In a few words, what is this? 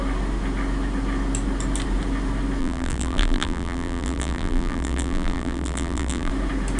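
computer keyboard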